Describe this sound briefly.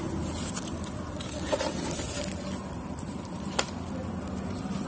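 Soft rustling and scattered small clicks of wood-pellet bedding and dry straw as hamsters move about and nibble, over a low steady rumble.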